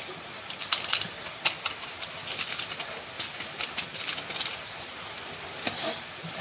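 Light crinkling and clicking of a small paper sachet being torn open and shaken out over cake batter. Near the end, a wire whisk clicks against an aluminium bowl.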